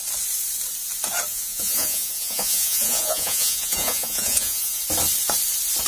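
Flat metal spatula stirring and scraping a grated radish and pea mixture around a kadai, in short irregular strokes, over a steady sizzle of the dish frying in mustard oil.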